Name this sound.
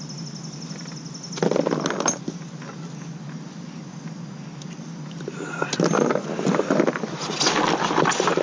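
junk handling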